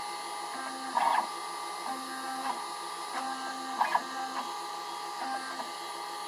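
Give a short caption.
Stepper motors of a small CNC laser cutter moving the laser head in short, steady-pitched moves with brief pauses between them as it traces the pad openings of a solder stencil.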